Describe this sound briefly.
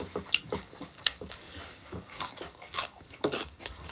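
Close-up eating sounds of people eating by hand: chewing and biting, with sharp crunches and clicks scattered irregularly throughout.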